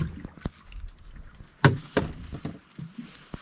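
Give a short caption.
A hooked small bass splashing at the water's surface beside a boat as it is reeled in and lifted out by hand, in several bursts of splashing.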